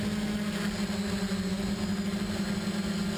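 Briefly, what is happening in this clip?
FPV quadcopter's electric motors and propellers running in flight, a loud, steady buzzing hum heard up close from on board.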